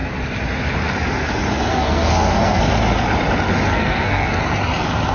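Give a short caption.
Street traffic: a car passes on the road.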